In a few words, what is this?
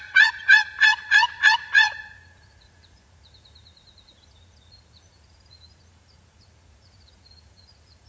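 turkey call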